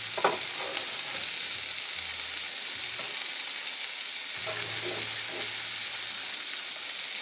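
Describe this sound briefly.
Beaten eggs sizzling on a Blackstone E-Series indoor electric griddle: a steady frying hiss with a few sharp ticks scattered through it.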